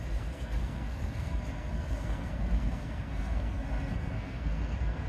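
CSX mixed manifest freight train's coil steel cars rolling past close by, a steady, deep rumble of steel wheels on the rails.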